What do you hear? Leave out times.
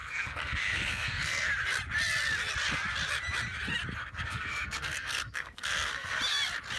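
A large flock of brown-headed gulls calling continuously close by, a dense, unbroken chorus of harsh squawks.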